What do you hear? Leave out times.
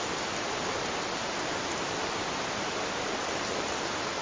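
Steady rain, an even hiss of rainfall on a surface.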